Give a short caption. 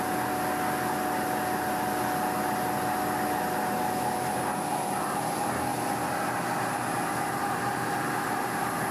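Mori Seiki MV653 vertical machining center running a milling cycle with a finishing end mill: a steady mechanical running noise with a thin steady tone held through it.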